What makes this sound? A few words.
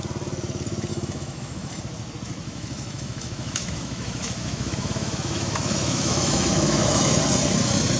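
vehicle engine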